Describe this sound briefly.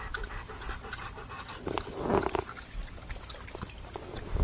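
Dog panting close by, among scuffling and handling clicks.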